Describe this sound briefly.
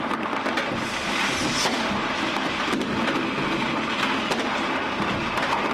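Fireworks going off without pause: dense crackling and bangs from many rockets and firecrackers at once.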